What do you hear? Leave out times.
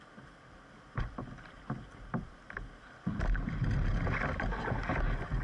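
Water splashing and sloshing against a canoe, with many sharp taps and knocks on the hull. These are picked up close by a camera mounted on the deck.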